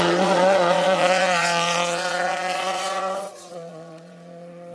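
Volkswagen Polo rally car's engine running hard at a fairly steady pitch as the car slides through a gravel corner. About three and a half seconds in it suddenly gets much quieter and carries on faintly as the car drives off down the stage.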